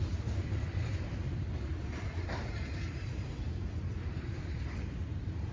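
Double-stack intermodal freight train's well cars rolling past at close range: a steady, deep rumble of steel wheels on the rails.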